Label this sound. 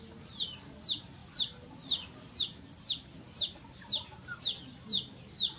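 chick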